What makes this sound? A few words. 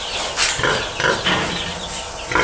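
pig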